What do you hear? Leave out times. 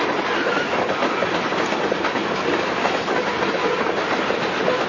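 Covered hopper cars of a freight grain train rolling past close by: a steady rumble of wheels on rail with a clickety-clack over the rail joints.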